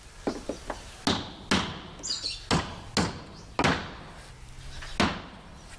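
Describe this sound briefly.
Hammer knocking protruding nails back into timber weatherboards, nails that have worked out with the movement of the boards.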